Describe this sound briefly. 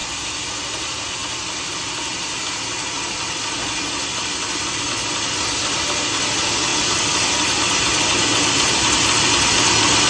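Band sawmill blade cutting lengthwise through a hard coconut-palm log, a steady hiss of sawing.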